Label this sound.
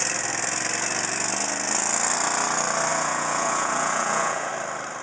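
golf cart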